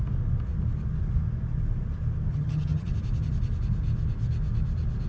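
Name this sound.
colored pencil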